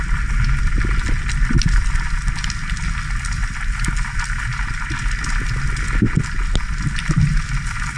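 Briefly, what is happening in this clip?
Underwater ambience picked up by a camera while freediving: a low churning rumble of moving water with scattered sharp clicks and crackles over a steady hiss.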